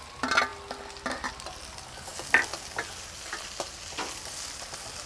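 Sliced onions sizzling as they go into hot sesame oil in a stainless steel frying pan with garlic and green chillies. A metal spoon stirs them, clicking and scraping against the pan several times.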